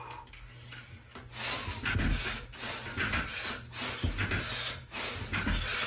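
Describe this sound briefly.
A set of pull-ups on a bar.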